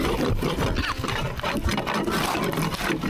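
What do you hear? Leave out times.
Continuous rough scraping: a steel-wool pad on a stick scrubbing thick moss off a boat's hull in quick irregular strokes.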